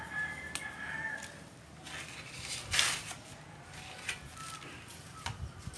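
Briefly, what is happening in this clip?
Steel putty knife scraping and clicking in short strokes as plastic car body filler is spread thinly over a wooden window frame. A rooster crows in the background several times.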